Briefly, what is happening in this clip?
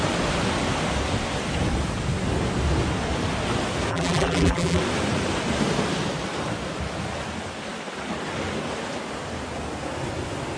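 Sea surf washing and breaking against rocks, a steady rushing that swells and eases, with wind blowing on the microphone.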